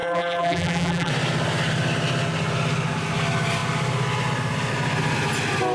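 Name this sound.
freight train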